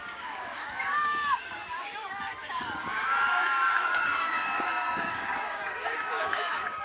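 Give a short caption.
A group of teenage girls talking and calling out over one another, many high voices overlapping.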